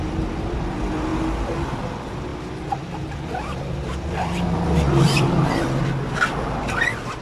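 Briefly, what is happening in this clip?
A flat scraper card drawn across a screen-printing mesh to spread photo emulsion, with scratchy scrapes, clicks and small squeaks.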